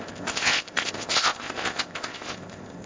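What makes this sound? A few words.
card pack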